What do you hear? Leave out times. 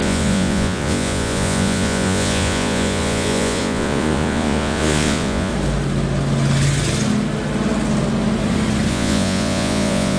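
Engine of a heavy military multi-axle off-road truck working hard and revving up and down as it climbs over sand mounds.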